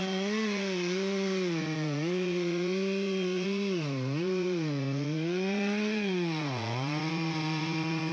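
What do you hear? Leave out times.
Two-stroke Stihl chainsaw running at high throttle, cutting into the base of an ash trunk.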